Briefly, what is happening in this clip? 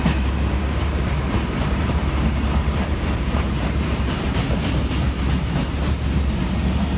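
Class 66 diesel freight locomotive approaching and passing close by, its two-stroke V12 engine running.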